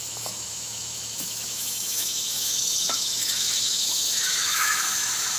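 Insects chirring steadily, with a high hiss that grows louder about one and a half seconds in.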